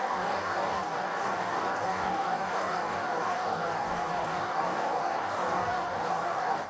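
Starter cranking the rebuilt 1937 Ford flathead V8-60 in a steady, unbroken spin without the engine catching, then letting go and winding down just before the end. The owner blames the failure to start on a leaking Stromberg carburetor that is flooding it.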